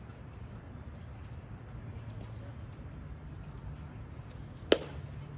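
A single sharp crack of a pitched baseball meeting the plate area about four and a half seconds in, over a steady low outdoor hum.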